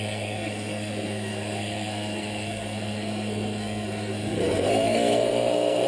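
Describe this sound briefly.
Gas backpack leaf blowers running at full throttle, a steady engine drone.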